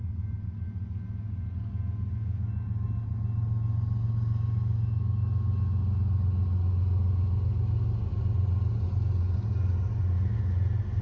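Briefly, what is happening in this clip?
Horn of a freight train led by GE Evolution Series (GEVO) diesel locomotives sounding for a grade crossing.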